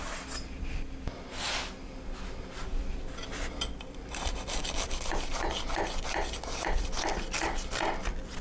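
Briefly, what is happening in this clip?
Rolled tortilla wraps sizzling as they toast in a stainless steel frying pan, with metal tongs clicking and scraping against the pan as they are turned.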